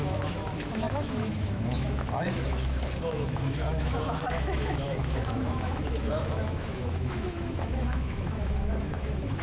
Jelsa, Hrvatska - Church bells at noon
Voices of tourists passing by an old church in Jelsa, Hvar. At noon the bells start chiming and children sing to the bells.
Jelsa, Croatia, August 2014